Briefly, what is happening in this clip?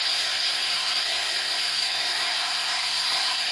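Shifter kart engine heard on board, revving up and dropping back as the kart accelerates out of corners and brakes into them.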